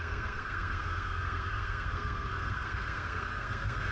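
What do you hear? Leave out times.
Go-kart heard from onboard at race pace, its pitch rising and falling with speed through the corners and straights, over a low rumble of vibration and wind.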